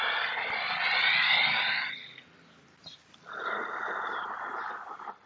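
A person breathing deeply and audibly while moving through yoga poses: two long breaths, the first louder and higher with a slight whistle, the second softer and lower.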